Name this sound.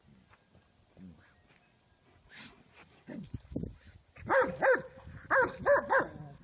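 dog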